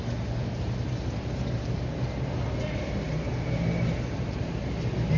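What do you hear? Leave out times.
Steady low mechanical hum.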